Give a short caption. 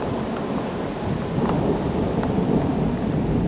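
Supercell thunderstorm.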